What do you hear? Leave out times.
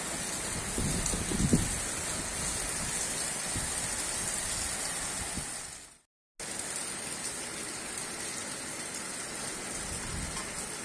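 Steady rain from a tropical storm falling on a paved street and rooftops, an even wash of rain noise.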